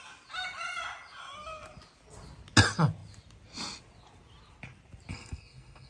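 A rooster crowing in the background, one drawn-out crow about half a second to one and a half seconds in. About two and a half seconds in comes a brief, sharper sound that drops in pitch, the loudest moment, followed by a few faint ticks.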